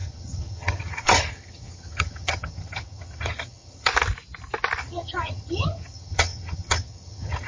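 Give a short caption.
Skateboard clacking on concrete: the tail snaps down and the deck and wheels knock against the ground in a string of sharp clacks as a kid practises ollies.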